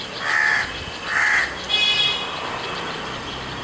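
A crow cawing twice, about a second apart, followed by a higher call about two seconds in, over a faint steady outdoor background.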